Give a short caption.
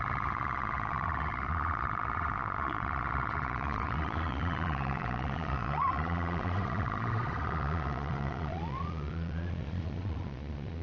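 Street traffic rumbling.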